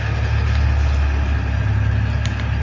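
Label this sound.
rumble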